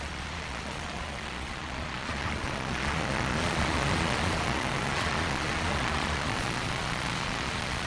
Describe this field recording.
At the beach, Sound of the waves, Zoom H2n MS+XY